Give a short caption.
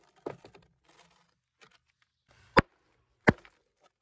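A hammer striking and splitting lumps of limestone on a wooden board, about seven sharp irregular blows with gritty crumbling and scraping between the first few: the stone is being broken into small pieces for burning into lime.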